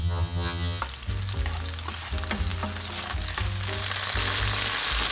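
Sliced garlic and then clams frying in olive oil in a pan: a steady sizzle that swells louder and hissier about four seconds in.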